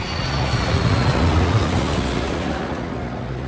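Jet airliner flying past on its landing approach: engine noise that swells to a peak about halfway through and then fades, with a faint high whine falling slightly in pitch.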